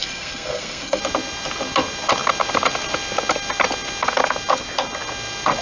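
Irregular light clicks and taps of plastic parts and a hand tool as the air filter and primer base is fitted and screwed onto a Briggs & Stratton Quantum engine, the loudest clicks about one and a half seconds in.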